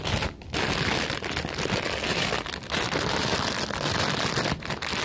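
Clear plastic bag crinkling and rustling irregularly as a squishy toy is handled inside it, with a brief pause about half a second in.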